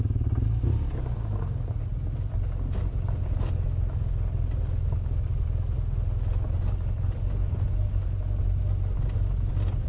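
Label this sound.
motorcycle engine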